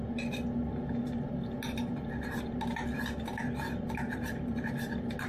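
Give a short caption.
Cat eating wet food from a ceramic bowl: a run of wet chewing and lapping with many small clicks of teeth and tongue against the dish, over a steady low hum.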